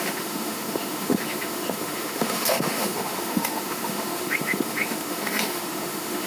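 Domestic quails pecking and scratching in a hay- and sand-lined cardboard box: scattered light taps and rustles, one sharper knock about two and a half seconds in, and a few short soft calls around four and a half seconds in.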